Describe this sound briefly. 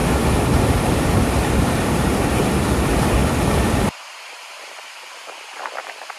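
Rushing white water of a mountain stream cascading over rocks.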